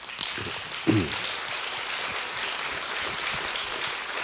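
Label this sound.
applause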